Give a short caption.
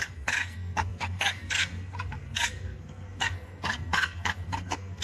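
Macaques giving a rapid, irregular string of short shrill squeaks over a steady low hum.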